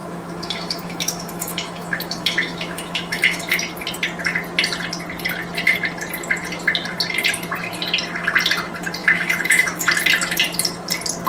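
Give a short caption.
Water dripping through a pin-pricked coffee filter from an upturned mason jar into a ceramic bowl, draining the soak water from sprouting seeds.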